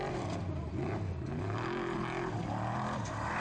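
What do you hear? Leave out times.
Formula Offroad buggy's engine revving hard under load on a steep sand hill climb, its pitch rising and falling again and again as the driver works the throttle.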